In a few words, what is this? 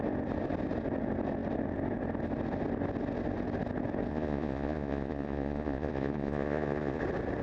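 motorcycle engine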